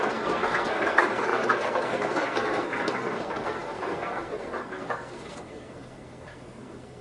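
Audience applause: many hands clapping at once. It sets in straight after the award winner is announced and dies away about five seconds in.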